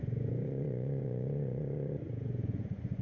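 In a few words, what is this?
motorcycle engine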